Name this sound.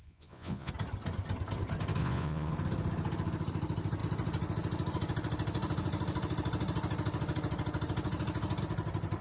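boat engine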